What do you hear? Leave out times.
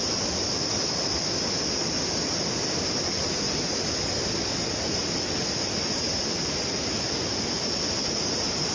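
Shallow river water running over stones in steady, even rushing, with a constant high-pitched insect drone over it.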